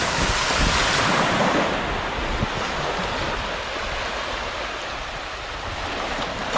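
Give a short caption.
Small Black Sea waves lapping and washing over a sandy shore, with a steady low rumble of wind on the microphone.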